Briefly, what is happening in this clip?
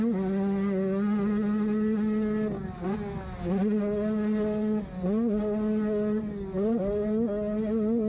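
85cc two-stroke motocross bike engine revving hard, its pitch climbing and falling off over and over as the rider works the throttle and shifts through the gears, heard up close from the rider's helmet camera.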